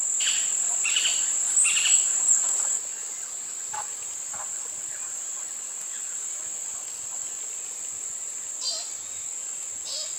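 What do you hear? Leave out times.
Steady, high-pitched drone of insects.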